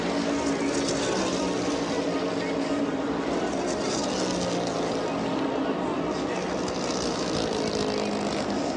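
NASCAR Cup Series stock cars' V8 engines racing past in a pack, a steady drone whose pitch slowly slides as the cars go by. Crowd voices from the grandstand are mixed in.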